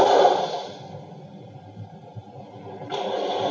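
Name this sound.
ocean waves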